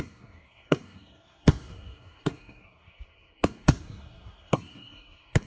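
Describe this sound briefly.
Daytime aerial fireworks display.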